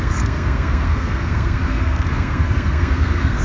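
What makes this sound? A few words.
ambient noise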